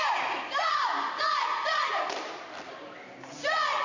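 A cheerleading squad shouting a cheer in unison, in short chanted phrases with thumps in the rhythm, echoing in a gymnasium. There is a brief lull a little before the end, then the chant starts again.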